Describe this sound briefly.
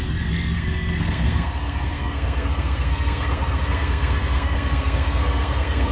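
Ford V8 of a 1970 Ford Club Wagon van idling steadily.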